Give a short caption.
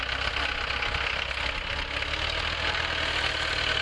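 1956 International B-250's four-cylinder diesel engine running steadily under load as the tractor pulls a two-furrow reversible plough through the ground.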